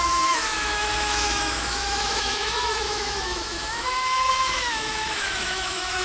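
Motors of two radio-controlled speedboats whining steadily at speed, their pitch stepping up and down a few times as the throttle changes.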